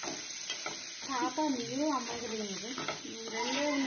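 Chicken curry frying and sizzling in a pan while a spoon stirs it, clicking and scraping against the pan. From about a second in, a wordless voice wavers up and down for about three seconds over the sizzle.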